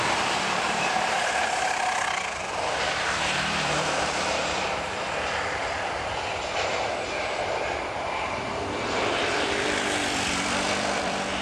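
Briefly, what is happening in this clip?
Jet airliner engines during an Airbus A320-family landing and rollout: a steady rushing noise with a low hum.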